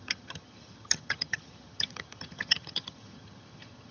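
Computer keyboard keys typing a short word: a quick, irregular run of about fifteen faint keystrokes.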